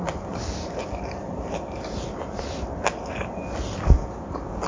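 Close-miked chewing of a full mouthful of food, soft wet mouth sounds with a few small clicks, and one low thump about four seconds in.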